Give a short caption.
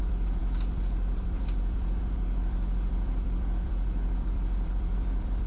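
Semi truck's diesel engine running steadily, heard from inside the cab.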